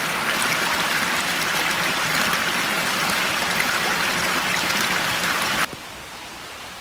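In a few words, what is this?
stream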